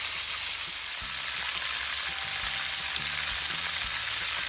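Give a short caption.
Sausages frying in hot oil in a pan: a steady, dense sizzle and crackle of spattering fat.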